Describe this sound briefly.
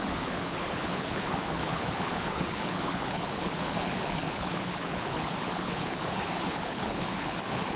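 Water of a waterfall cascading over mossy rock ledges close by: a loud, steady rush.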